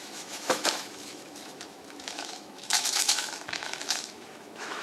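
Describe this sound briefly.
Thin plastic bag crinkling and rustling in short bursts as it is handled.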